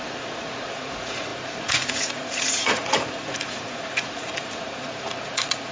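Sharp plastic clicks and clacks as a portable CD boombox's lid is opened and a clear plastic CD jewel case is picked up and handled: a few separate clicks, the loudest about one and a half seconds in, over a faint steady hum.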